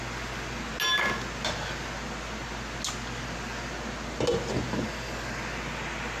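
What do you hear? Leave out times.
Cookware clinking: a stirring utensil and a glass pot lid knocking against a stainless steel soup pot a handful of times.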